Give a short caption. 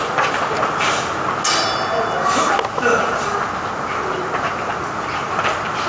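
Metal longsword blades clashing in a sparring exchange: sharp metallic strikes come singly and in quick clusters, over a steady background hum and some faint voices.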